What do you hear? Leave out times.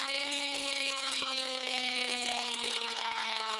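Chopper rotor and motor assembly of a Thunderbolt 1000A civil defense siren, run on its own out of the siren, making a siren-like wail.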